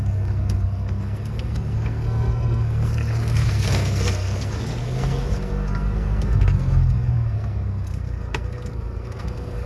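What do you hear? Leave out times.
Off-road 4x4 pickup's engine running at low, steady revs, heard from inside the cab as it crawls over a rough dirt track, with small knocks from the body and suspension.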